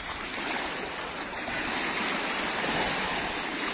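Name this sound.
waves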